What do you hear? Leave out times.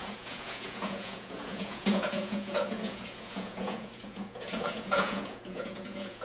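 Empty plastic water bottles clattering as puppies knock, push and mouth them about a cardboard tray, with many sharp, irregular knocks.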